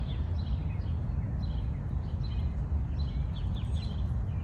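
Birds chirping with many short, quick calls throughout, over a steady low background rumble.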